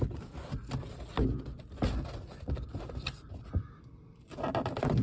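Plastic clicks and knocks as a Honda Civic's overhead map-light assembly is worked loose and pulled out of the headliner by hand, its clips popping free. The loudest knock comes about one and a half seconds in, with another short clatter near the end.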